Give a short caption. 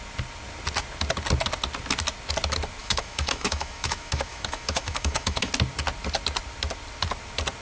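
Typing on a computer keyboard.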